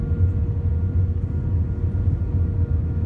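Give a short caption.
Steady cabin noise inside a British Airways Airbus A320 in flight: a deep, even rumble of engines and airflow, with a faint steady hum and whine of the engines running through it.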